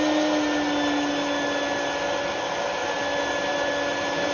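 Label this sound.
shop vacuum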